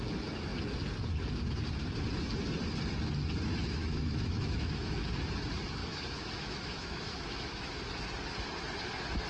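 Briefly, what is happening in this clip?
Heavy rain pouring steadily in a thunderstorm.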